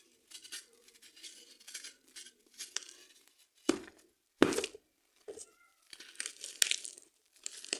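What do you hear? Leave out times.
Dry sand-cement being crumbled by hand over a heap of gritty crumbs on a floor: irregular crunching and grinding of grit.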